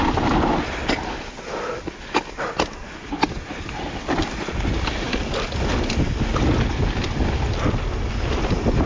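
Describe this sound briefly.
Wind buffeting the microphone over rattling and knocking from a downhill mountain bike riding a rough track.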